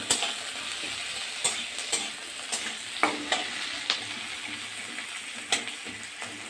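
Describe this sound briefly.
Sliced onions sizzling in hot oil in a metal kadai, with the irregular scrapes and clinks of a metal spatula stirring them against the pan.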